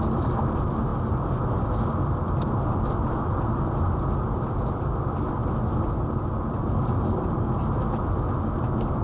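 Steady road and tyre noise inside a moving car, with scattered light ticks and taps throughout.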